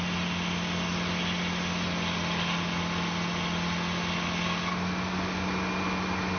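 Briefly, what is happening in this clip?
Large circular sawmill running. Its power unit hums steadily throughout.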